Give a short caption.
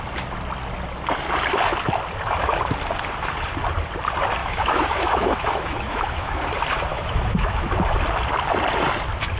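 Shallow floodwater flowing steadily.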